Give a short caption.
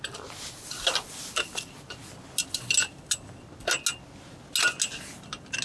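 Small metal objects clinking and tapping together, about twenty light, separate strikes with a brief ring.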